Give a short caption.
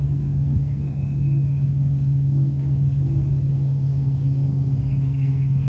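Steady low mechanical hum.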